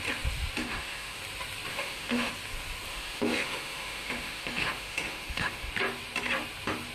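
Chopped napa cabbage and tomato cooking without oil in a pan, sizzling in the liquid the vegetables have released. A spatula scrapes and knocks against the pan about ten times at irregular intervals as the vegetables are stirred.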